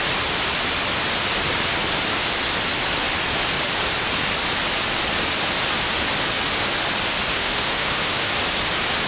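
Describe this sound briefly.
Loud, steady static hiss, an even noise across the whole range and brightest in the treble, with no voice audible through it.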